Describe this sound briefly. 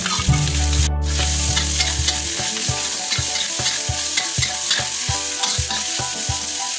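Sliced onions.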